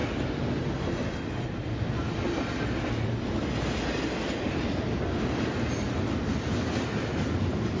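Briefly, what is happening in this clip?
Double-stack intermodal freight cars rolling past close by: a steady, loud rumble and clatter of steel wheels on rail, with brief high-pitched wheel squeals now and then.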